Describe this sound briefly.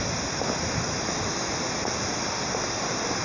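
Steady high-pitched hiss of outdoor summer-forest ambience.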